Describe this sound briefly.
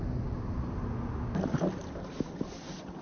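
Kayak paddle strokes dipping and splashing in the water, with wind rumbling on the microphone.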